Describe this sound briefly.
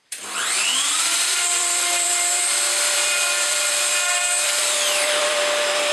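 A single knock.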